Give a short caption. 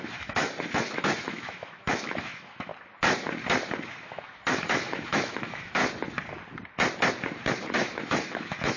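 Several CZ BREN 2 assault rifles firing on a range, a string of sharp single shots at uneven spacing from more than one shooter. Some shots come close together or overlap, and each has a short echo.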